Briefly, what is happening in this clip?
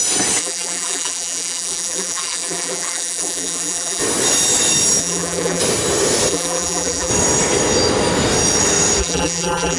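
Amtrak passenger train's cars rolling past at close range: the wheels and rails give a continuous rumble under a high-pitched steady squeal from the wheels.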